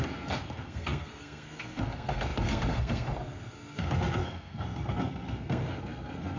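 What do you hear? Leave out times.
Freightliner Econic SD rear-loader garbage truck working a stop: carts knock and bang against the McNeilus rear loader as they are tipped, over the idling engine.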